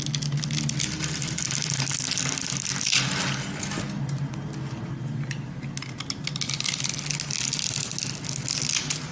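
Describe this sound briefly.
A blade slicing through a bar of soap scored into a grid, small cubes snapping and crumbling off with a crisp crunching.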